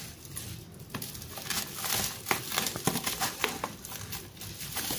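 Black plastic bubble-wrap packaging crinkling as it is handled and cut open with scissors, with irregular sharp clicks and snips.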